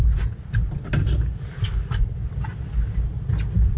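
Steady low rumble of wind and water on a small boat out on the water, with scattered light clicks and knocks.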